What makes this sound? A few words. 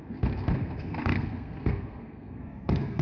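fireworks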